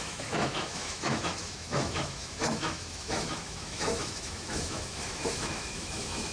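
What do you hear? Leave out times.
Two NSW 38 class two-cylinder Pacific steam locomotives, 3801 and 3830, double-heading past at slow speed and working hard.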